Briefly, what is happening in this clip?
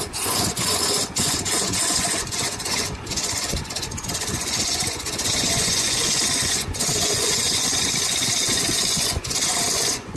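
Machinery running with a steady, noisy hum.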